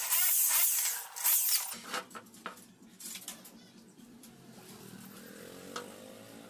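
Electric drill running and drilling into a metal oil-stove burner, its pitch wavering, stopping suddenly about two seconds in. After that, a few light metallic clinks as the burner is handled, over a low engine-like hum whose pitch rises near the end.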